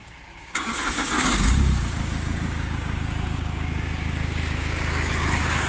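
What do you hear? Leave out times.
Opel Zafira engine being started.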